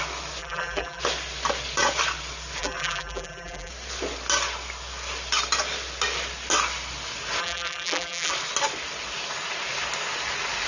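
Metal spatula scraping and clanking against a steel wok as pork and vegetables are stir-fried, over a steady sizzle. The clanks come irregularly, several a second at times.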